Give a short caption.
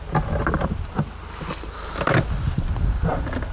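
Wooden bars of a top-bar beehive being lifted and shifted, giving a few sharp knocks of wood on wood.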